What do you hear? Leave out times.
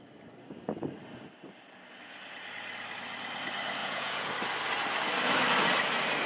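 Semi truck pulling a long aluminum livestock trailer drives past on a gravel road.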